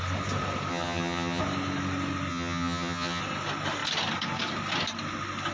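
JCB 3DX backhoe loader's diesel engine running steadily under digging load, with a steady hydraulic whine. Sharp knocks and clatters come over the last three seconds.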